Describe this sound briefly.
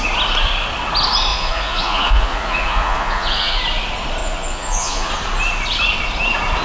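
Several wild turkeys calling at once: gobbles among a nearly continuous run of purring and yelping, the noise of jakes fighting a gobbler.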